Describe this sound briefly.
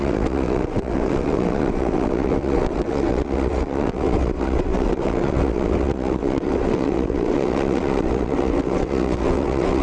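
Interior running noise of a New York City subway car on the IRT 1 line: a steady rumble with rattling and clatter from the wheels and car body.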